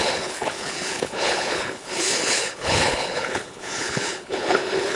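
A person breathing heavily and out of breath from walking uphill, with a hard breath about every second.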